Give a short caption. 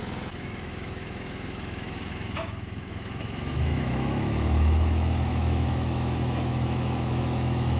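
Small gasoline engine of a MARATA MR431-3Z knapsack mist duster being started: a few sharp sounds and sputtering clicks.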